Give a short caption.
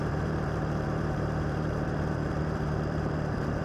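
Motorcycle engine running at a steady cruise.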